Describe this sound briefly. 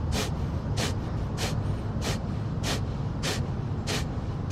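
Breath of fire.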